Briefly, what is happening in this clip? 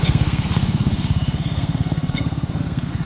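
An engine running steadily with a rapid low throb that slowly fades away.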